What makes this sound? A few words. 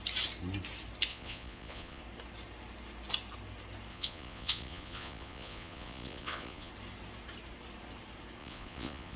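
chopsticks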